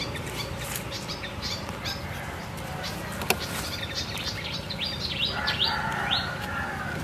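Small birds chirping in many short, quick, falling calls, over the wet rustling and clicking of a scalded chicken's feathers being plucked by hand in a metal bowl.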